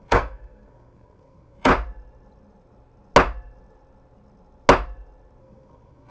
Sound effects > Objects / House appliances
OBJMisc-Blue Snowball Microphone, CU Gavel, Hits, Auction, Judge, Courtroom Nicholas Judy TDC
Blue-brand, courtroom, foley, gavel, hit, judge